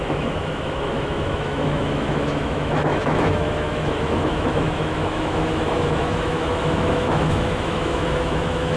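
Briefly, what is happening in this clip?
Tokyu 8500 series electric train with Hitachi traction motors, heard from inside the car while running.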